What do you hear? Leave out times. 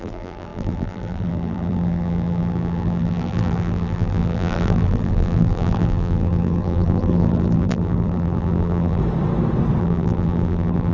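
Car engine pulling away and accelerating, heard from inside the car's cabin.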